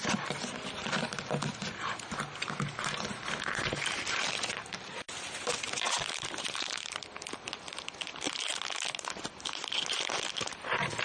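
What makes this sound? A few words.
plastic bag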